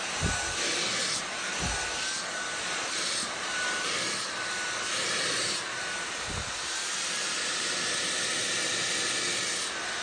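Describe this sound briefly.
Cordless stick vacuum running with its brush tool held against a cat's fur, a steady motor whine that steps up and down in pitch as the nozzle presses on and lifts off.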